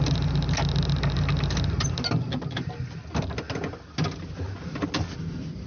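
An off-road vehicle's engine idling with a steady low hum that dies away about one and a half seconds in. Several sharp clicks and knocks from inside the cab are scattered through it.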